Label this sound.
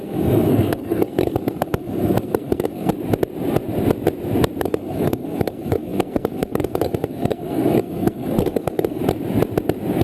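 fireworks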